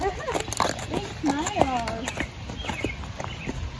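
Horse walking on a dirt paddock, its hooves clip-clopping in a slow, uneven walking rhythm, with soft voices talking over it in the first half.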